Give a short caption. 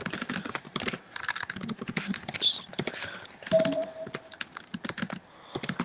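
Typing on a computer keyboard: runs of quick key clicks broken by short pauses, as a line of code is entered.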